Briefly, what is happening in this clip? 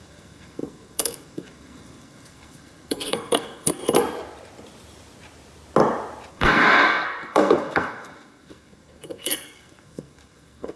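Small steel check-valve balls and brass parts of a model boiler feed pump kit being handled and set into the bores of its bronze pump body: irregular light metallic clicks and clinks, some ringing briefly.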